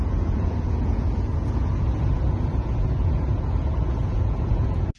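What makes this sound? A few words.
car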